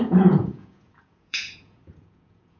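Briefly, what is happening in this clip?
A man coughing, a harsh cough in two quick pushes.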